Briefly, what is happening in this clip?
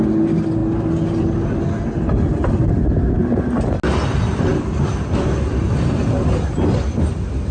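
Streetcar running along its rails: a steady rumble and rattle.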